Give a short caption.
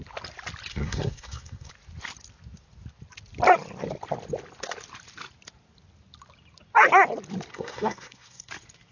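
Young German Shepherd puppy "bubble barking", barking with his muzzle in pond water.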